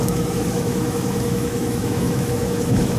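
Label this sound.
hum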